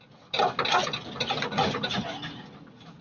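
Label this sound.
metal clatter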